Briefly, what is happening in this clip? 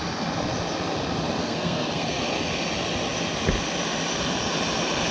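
Small gas canister stove burning on low flame under an aluminium mess tin as rice starts to cook: a steady hiss.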